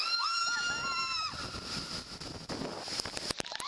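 A woman screaming on a water slide, over rushing, splashing water. One long high-pitched scream is held near the start, and another begins at the end. A few sharp clicks come about three seconds in.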